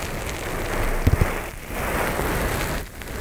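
ASMR wet-tissue ear wiping: a wet tissue rubs over the ear of a binaural dummy-head microphone, giving a dense, steady rustling, with a couple of low bumps a little under one and a half seconds in.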